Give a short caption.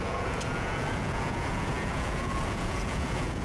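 Tesla Roadster 2.0's electric motor whining up in pitch as the car accelerates hard from a standstill, over loud tyre and wind noise.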